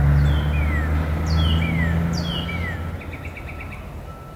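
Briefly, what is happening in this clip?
A songbird singing.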